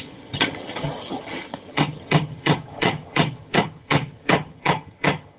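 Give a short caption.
Makita cordless drill boring holes into walnut.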